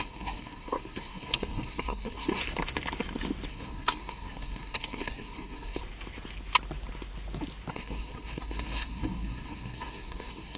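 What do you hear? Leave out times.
A litter of puppies suckling from their mother: faint wet sucking clicks and smacks throughout.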